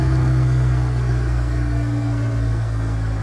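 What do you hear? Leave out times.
John Deere skid steer's Yanmar diesel engine running at a raised speed of about 2000 rpm for a stationary DPF regeneration.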